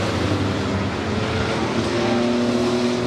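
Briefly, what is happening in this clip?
Engines of racing pickup trucks running hard on a short oval as two trucks pass side by side.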